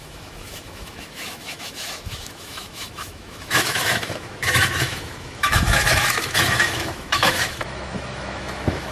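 Hands handling a raw plucked turkey make several loud rubbing bursts, the loudest about two thirds of the way through. Near the end a wooden stick stirs hot coals in a clay tandoor, more faintly.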